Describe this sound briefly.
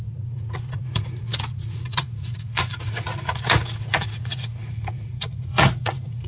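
Plastic clips of a laptop's bottom cover clicking and snapping as the cover is pried loose by hand around its edge, with irregular sharp clicks and knocks of plastic.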